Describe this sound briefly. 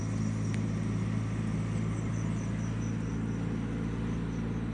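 Ford Fiesta Mk7 with a straight-piped exhaust, heard from inside the cabin while cruising at steady low revs, about 1,700 rpm under light load. The engine and exhaust give a steady low drone.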